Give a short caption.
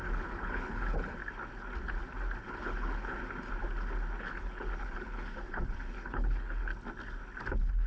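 Water washing and splashing along an outrigger canoe's hull under steady paddle strokes, heard close on the hull with a strong low rumble and occasional sudden thumps.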